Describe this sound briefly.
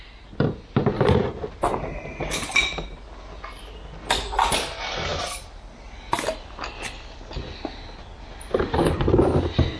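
Irregular clicks, knocks and taps of hands handling a hard plastic hook-up socket housing and a caulking gun, with no steady machine sound.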